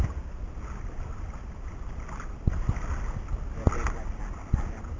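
Sea water lapping around a small outrigger fishing boat, with a low steady rumble of wind on the microphone and a few sharp knocks as the hand line is hauled in.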